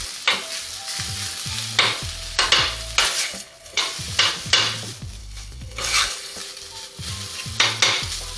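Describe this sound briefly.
Fried rice sizzling on a flat-top griddle, with a metal spatula scraping and clacking against the hot steel in irregular bursts as the rice is stirred and chopped.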